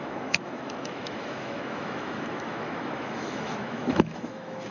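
Steady rushing of river water, with a sharp click about half a second in and a short double knock about four seconds in.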